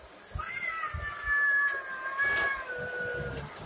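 A cat meowing in one long, drawn-out whine of about three seconds that falls slightly in pitch.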